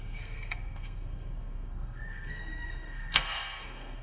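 Steel ball joint press tool and adapters being fitted together: a light metal clink, then a short, slightly rising squeak, then a sharp metal clank about three seconds in.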